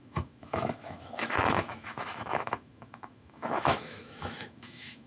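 Pages of a book being turned and handled: several bouts of paper rustling and sliding, the loudest about one and a half seconds in, with a few short clicks.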